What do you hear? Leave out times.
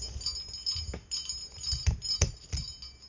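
Plastic Rubik's cube pieces clicking and rattling as they are snapped back together, with knocks on the tabletop.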